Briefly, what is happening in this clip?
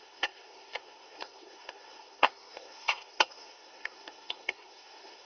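Fingertips poking into a lump of glitter slime, giving short, sharp clicks and pops at uneven intervals, about a dozen of them, over a faint steady hum.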